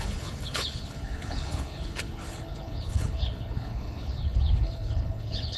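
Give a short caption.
Small birds chirping now and then in short, high chirps, over a steady low rumble, with a few light clicks.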